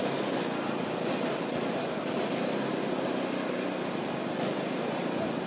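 Murmur of a large crowd echoing in a big indoor hall, with many short sharp clicks and knocks scattered through it.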